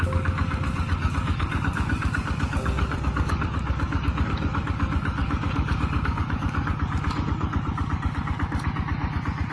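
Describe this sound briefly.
Kubota RT-120 walking tractor's single-cylinder diesel engine running steadily under load while it pulls a disc plough through the soil, with a fast, even chugging beat.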